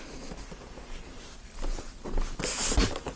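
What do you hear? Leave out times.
Footsteps and clothing rustle of a person walking across a carpeted room.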